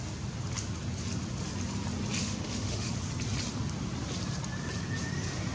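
Wind buffeting the microphone as a steady low rumble, with a few faint crackles about half a second in and around the middle.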